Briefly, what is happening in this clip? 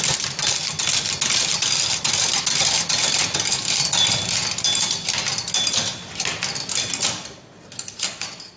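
Kinetic sound machine with a large spinning metal disc, worked by a hand wheel: a dense, rapid metallic clicking and clinking with a high ringing tone now and then.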